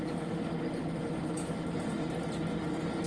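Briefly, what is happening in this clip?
CNC vertical lathe cutting a large SS400 carbon-steel ring: a steady, loud machine hum and cutting noise, with scattered sharp ticks of steel chips striking the machine.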